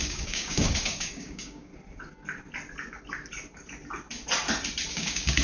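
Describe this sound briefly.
A rat terrier scurrying about.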